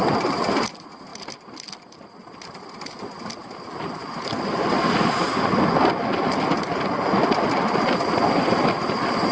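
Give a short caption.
Rattling, rumbling road noise from a small vehicle riding downhill.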